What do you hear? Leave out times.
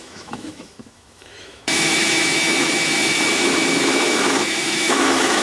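Drill press boring a hole for a dowel in a hardwood block.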